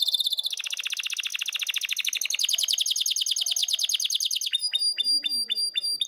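Male domestic canary singing in breeding condition, calling to a female. It opens with a held whistle and runs into a long, very fast trill for about four seconds. It then gives a string of separate notes, another quick trill and a short swooping note to close.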